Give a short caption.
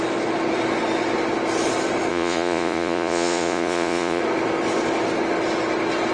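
Steady machine hum with one unchanging low tone. Faint brief rustles of a shoelace being threaded and pulled come over it now and then.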